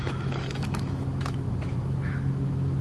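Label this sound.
carburetor jets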